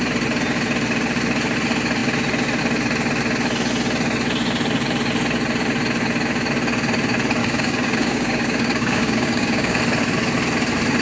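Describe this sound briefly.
Heavy diesel engine running steadily as the milk tanker truck labours in deep mud.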